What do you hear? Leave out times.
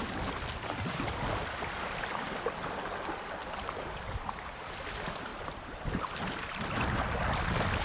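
River water rushing and splashing around a moving kayak.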